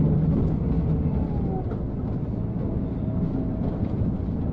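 Cabin noise of a Scania K360 coach crawling over a broken, potholed road: the diesel engine running low and steady while the body rattles and jolts over the rough surface.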